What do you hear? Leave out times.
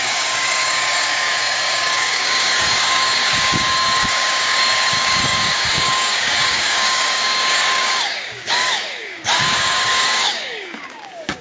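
Dyson V6 Absolute cordless stick vacuum running steadily with its dusting brush, a high motor whine over the rush of air, with scattered low bumps as the brush works the desk.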